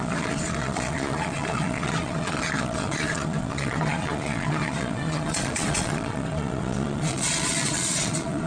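Steady low drone of a commercial kitchen's gas range and ventilation. Metal tongs clink and scrape in a sauté pan several times, with the longest scrape about seven and a half seconds in.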